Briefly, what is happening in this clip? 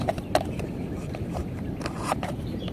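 Irregular small clicks and scrapes of plastic toy wheels and a thin metal axle being handled and pushed into a plastic toy car chassis.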